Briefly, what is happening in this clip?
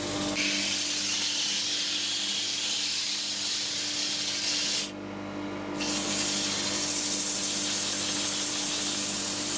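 Wood lathe running steadily, its motor humming, with the hiss of abrasive paper sanding the spinning Leylandii vessel.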